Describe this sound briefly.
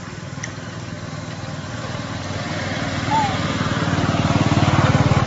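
A motor vehicle passing by.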